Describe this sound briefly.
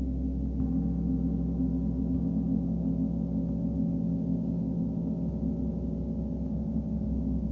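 Two large hammered gongs played with soft felt mallets, giving a continuous, layered wash of deep, sustained overtones.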